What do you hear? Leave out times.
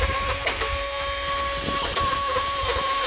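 Leadscrew-driven 3D printer running as it prints, its stepper motors whining through layer moves.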